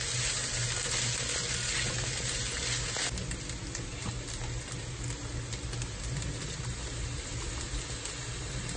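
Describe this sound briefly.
Fried rice with egg and bean sprouts sizzling in a nonstick frying pan, stirred and scraped around with a spatula. There are small clicks of the spatula against the pan.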